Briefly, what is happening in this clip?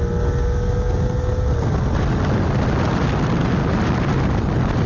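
Engine of a naturally aspirated car with a Ford 10R80 ten-speed automatic pulling at full throttle, heard from inside the car.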